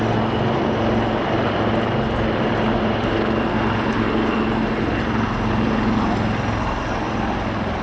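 AW159 Wildcat helicopters flying past low overhead: steady rotor and twin-turboshaft engine noise, easing slightly near the end.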